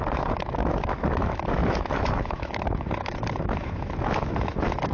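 Wind buffeting the microphone of a camera mounted on the handlebars of a moving bicycle, over the bike's road noise, with many small knocks and rattles from riding over the road surface.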